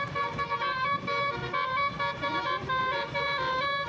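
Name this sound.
bus horn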